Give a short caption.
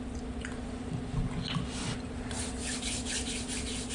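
Plastic water bottle being drunk from.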